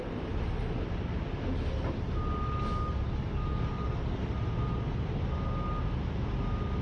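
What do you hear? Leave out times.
Heavy truck engine running steadily with a low rumble.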